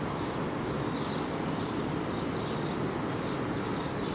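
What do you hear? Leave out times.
Steady distant city traffic hum heard from high above the rooftops.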